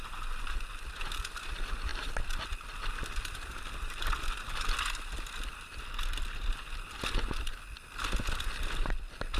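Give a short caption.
Mountain bike riding down a bumpy dirt trail: a steady rush of wind on the microphone and tyre noise, with frequent sharp knocks and rattles from the bike over roots and bumps.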